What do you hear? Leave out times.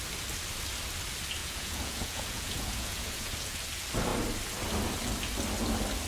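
Steady rain with rolling rumbles of thunder that swell and fade several times.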